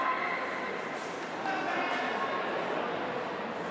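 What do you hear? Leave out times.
Crowd of spectators and coaches in a large gym hall, many voices chattering and calling out at once.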